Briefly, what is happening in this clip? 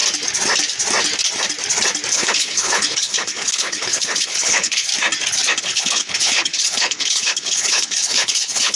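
Old black desi diesel engine running steadily, with a fast, even clatter of strokes.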